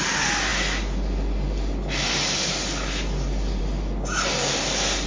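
A person blowing by mouth into the valve of an inflatable travel pillow to inflate it: three long, breathy blows about a second apart, with breaths drawn in between.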